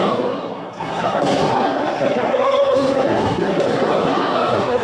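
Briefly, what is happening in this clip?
Volleyball rally in an indoor sports hall.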